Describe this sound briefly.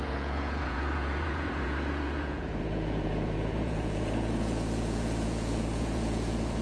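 RK 24 subcompact tractor's diesel engine running steadily under load.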